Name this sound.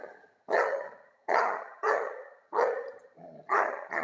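dog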